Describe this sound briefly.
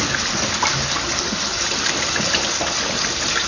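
Kitchen tap running steadily onto drained canned chickpeas as they are rinsed, water splashing, with a few small clicks.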